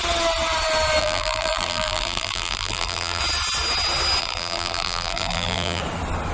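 Dongcheng electric plunge router running with a steady high whine while its bit cuts a groove along the back of an aluminium composite cladding panel. About five seconds in it is switched off and the whine falls in pitch as the motor winds down.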